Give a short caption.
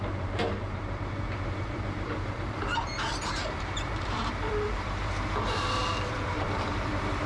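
A heavy engine running steadily with a low hum, with a few short knocks and clanks over it.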